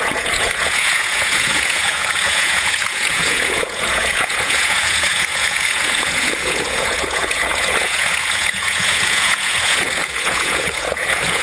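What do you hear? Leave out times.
Water rushing and splashing steadily over an underwater bow-mounted camera as the yacht moves through the sea.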